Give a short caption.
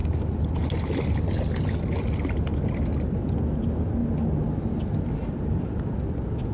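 Hooked channel catfish splashing and thrashing at the water's surface near the bank.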